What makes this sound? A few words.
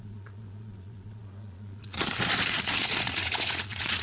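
packet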